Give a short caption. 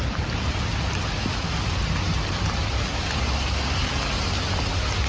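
Heavy rain falling in a forest, with many separate drops ticking close by over a steady hiss.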